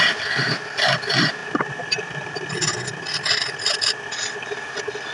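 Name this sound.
wood lathe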